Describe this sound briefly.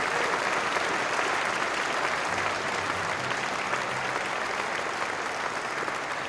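Audience applauding after a live concert performance.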